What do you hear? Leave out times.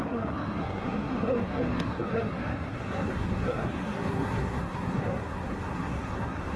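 Steady running rumble of a Metra commuter train, heard from inside its cab car as it rolls along the track, with indistinct voices of people talking over it.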